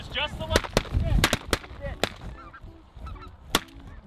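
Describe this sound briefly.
A flock of lesser Canada geese calling overhead: many short, rapid, high-pitched honks overlapping one another.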